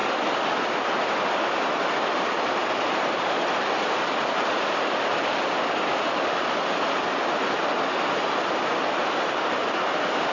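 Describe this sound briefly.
Mountain river rushing over boulders in white-water rapids: a loud, steady rush of water.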